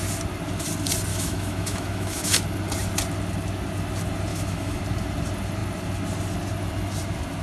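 Gloved hands scrunching and handling wet dyed silk ribbon on waxed deli paper: a few short rustles and crinkles, mostly in the first three seconds, over a steady low hum.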